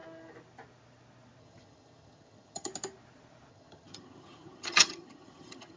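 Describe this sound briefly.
A PC's 3.5-inch floppy disk drive ticking faintly while it reads a disk.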